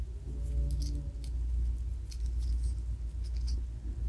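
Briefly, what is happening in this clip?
Small metal clicks and ticks of twisted-wire hinge eyes and rings being handled and hooked together as lure body sections are joined.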